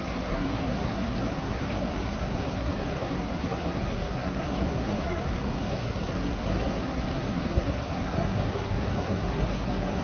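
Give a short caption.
Floodwater released through a dam's open spillway gates, pouring out and churning in the river below: a steady, unbroken roar, deepest in the low end.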